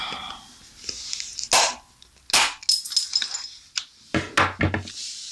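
The plastic case of an Apple 60 W MagSafe 1 power adapter cracking and snapping as it is pried open with pliers: several sharp cracks, the loudest about one and a half seconds in and just under two and a half seconds in, with handling rustle between them.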